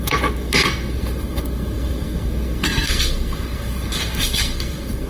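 Metal kitchen tongs clicking and tapping against a nonstick bundt pan as sugar-coated dough balls are set in: two sharp clicks about a second in and another near the end, with softer knocks and rustles between.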